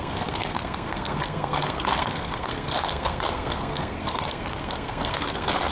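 A thin plastic bag crinkling as a camera neck strap is worked out of it by hand, in faint irregular bursts of crackles.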